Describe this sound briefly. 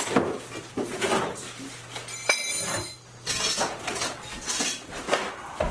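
Household clutter being cleared by hand into trash bags: continuous irregular clattering, with dishes and glassware clinking and frequent knocks, over a faint steady low hum.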